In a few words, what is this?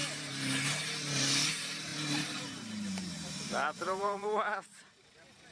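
off-road vehicle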